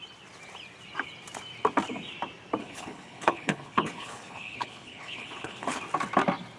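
Scattered knocks, clicks and footsteps as canoe paddles are handled against a wooden two-by-four shelf, busiest in the second half, with birds calling steadily in the background.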